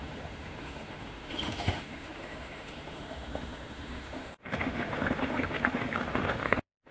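A watery curry boiling in a pan on the stove, bubbling faintly at first. After a sudden cut about four and a half seconds in, the bubbling is louder and crackly.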